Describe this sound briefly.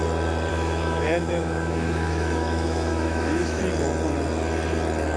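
Vehicle engine idling with a steady low hum.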